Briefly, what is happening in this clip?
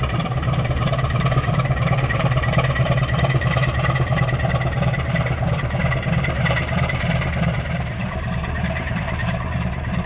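The inland cargo ship Eemspoort's diesel engine running under way, a steady deep throb with rapid pulsing, mixed with the churn of its propeller wash.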